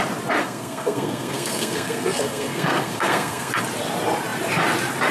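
Metal tongs clinking against a metal pan while sugar-coated twisted donuts (kkwabaegi) are handled, about seven sharp clinks at uneven intervals.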